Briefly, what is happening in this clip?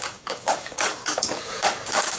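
Irregular clicks and clacks of plastic parts being handled and worked loose as a Shark Speed Lift-Away NV680 vacuum cleaner's housing is taken apart.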